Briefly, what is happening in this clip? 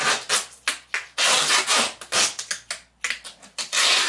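A plastic zip tie ratcheting through its lock in a series of short, scraping pulls as it is cinched as tight as it will go around a pair of wrists.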